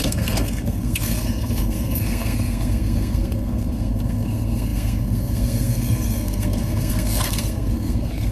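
Steady low hum inside a parked car's cabin, with quiet eating and handling of foil and paper sandwich wrappers, including a short crinkle about three-quarters of the way through.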